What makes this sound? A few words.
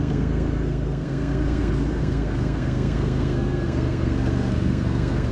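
ATV engine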